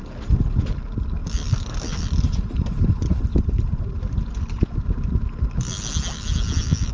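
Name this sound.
fishing reel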